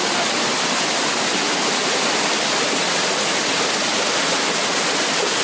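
Small mountain waterfall: spring water cascading over mossy rock and splashing onto the stones below, a steady rushing.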